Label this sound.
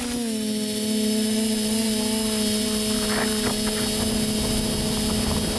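quadcopter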